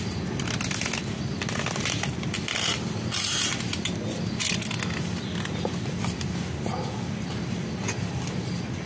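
Knife scraping and slicing the fibrous husk of a coconut bonsai: a run of short scraping strokes through the first half, then only faint, scattered scrapes.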